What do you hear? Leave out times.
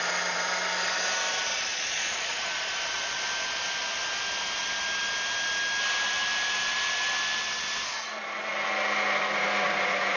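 Homemade Tesla turbine driven by compressed air at about 45–50 psi.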